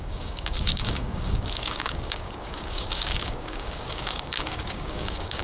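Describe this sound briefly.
Thin dry twigs snapping and crackling as they are broken off a small tree by gloved hands.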